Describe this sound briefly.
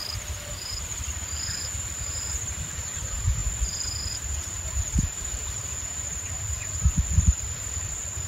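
Insects trilling in a grass field: one steady, high-pitched trill that does not change.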